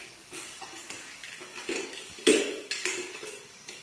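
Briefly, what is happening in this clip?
Alaskan Malamute puppy chewing and licking at an empty plastic peanut butter jar.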